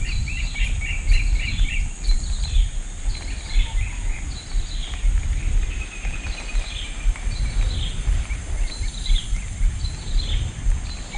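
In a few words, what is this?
bird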